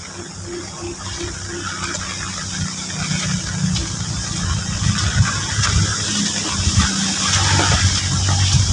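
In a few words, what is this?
stream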